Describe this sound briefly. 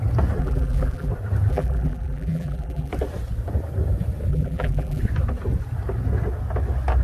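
Small open fishing boat under way on a choppy sea: a low, steady drone of the boat's motor, with wind on the microphone and water splashing against the hull, and scattered short knocks.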